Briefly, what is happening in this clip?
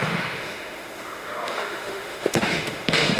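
Sharp thuds of footballs being kicked and landing on turf, about six at irregular intervals.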